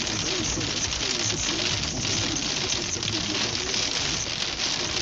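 Heavy rain pelting a car's roof and windshield in a thunderstorm, heard from inside the car: a loud, steady, dense hiss.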